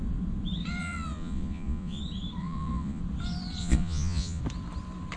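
A cat meowing: three short meows about a second apart, with two sharp clicks, one about two-thirds of the way through and one near the end, over a low steady rumble.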